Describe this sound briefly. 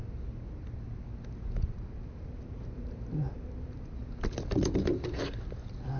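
Steady low wind rumble on the microphone, with scattered knocks and handling bumps as a caught tautog on a rope stringer is handled on a wooden dock.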